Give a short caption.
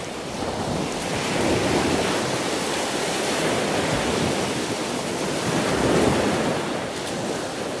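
Ocean waves washing ashore.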